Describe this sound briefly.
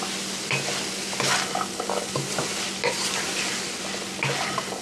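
Wooden spoon stirring chickpeas and mushrooms in a metal pot over a steady frying sizzle.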